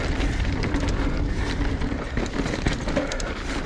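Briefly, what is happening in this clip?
Mountain bike descending a rocky trail: continuous rushing noise of the tyres on dirt and rock, with frequent short rattles and knocks from the bike over the rough ground.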